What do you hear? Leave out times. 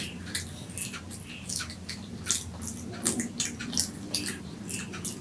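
Close-miked chewing of a mouthful of rice and fried fish.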